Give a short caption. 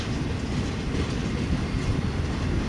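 Intermodal freight cars rolling past close by, double-stack container cars and flatcars carrying highway trailers: a steady deep rumble of steel wheels on rail with rapid clicking over the rail joints.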